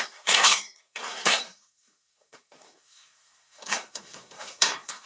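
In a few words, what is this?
kitchen utensils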